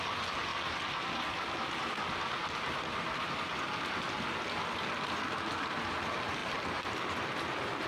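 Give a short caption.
Model trains running on a model railway layout.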